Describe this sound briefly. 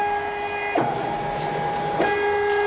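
Ricoma multi-needle embroidery machine tracing the design outline.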